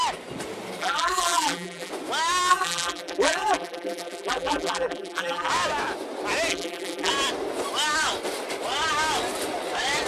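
Raised, high-pitched voices shouting and crying out in a scuffle, one strained call after another, over a steady rushing background noise.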